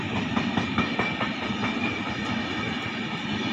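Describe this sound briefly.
Indian Railways LHB passenger coaches rolling past close by: a steady rumble of steel wheels on the rails, with a few sharp clicks over the rail joints.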